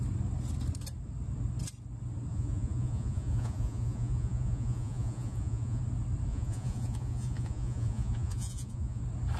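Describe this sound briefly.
Small handling sounds of camp cooking gear and food packets, a few sharp clicks and some rustling, over a constant low hum and a steady high whine.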